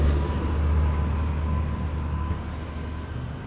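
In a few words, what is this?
bus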